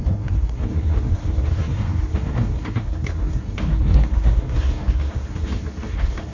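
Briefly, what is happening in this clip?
Steady low rumble of a moving vehicle heard from inside, with knocks and rustles from a phone being handled and carried.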